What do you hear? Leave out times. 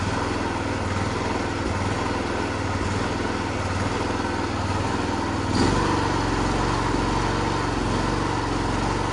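Small engine running steadily.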